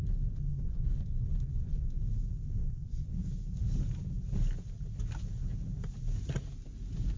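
Car driving on a rough gravel and dirt road, heard from inside the cabin: a steady low rumble of tyres and body, with sharp knocks and rattles from the rough surface starting about halfway through.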